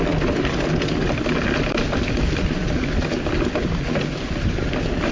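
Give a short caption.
GT Avalanche hardtail mountain bike ridden over a bumpy dirt singletrack: tyres rolling on dirt and the bike rattling with many small clicks.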